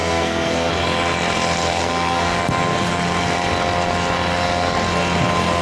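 Steady, even engine-like drone with a constant pitch, and a single sharp knock just under two and a half seconds in and another near the end.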